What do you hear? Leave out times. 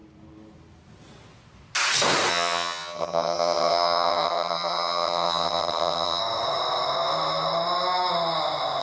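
A person's wordless vocalising.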